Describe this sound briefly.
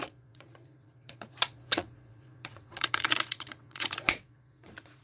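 Clear plastic blister tray crackling and clicking in the hands in short bursts, about six clusters of clicks with pauses between, while scissors cut the twist ties holding an action figure.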